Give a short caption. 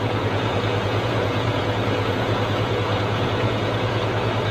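Sinotruk HOWO 371 heavy truck's diesel engine idling, a steady low hum.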